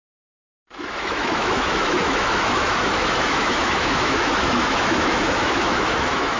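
Steady rush of falling water, a waterfall spilling down a wall into a pool; it starts suddenly about half a second in and cuts off near the end.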